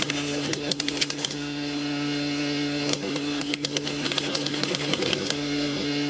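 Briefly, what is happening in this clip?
Welding on thin, rusty sheet steel.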